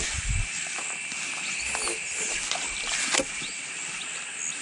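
An angler walking a dry, grassy dam bank while handling a fishing rod: a few soft footstep thumps near the start and two sharp clicks, one just after the start and one about three and a half seconds in, over a faint steady outdoor background.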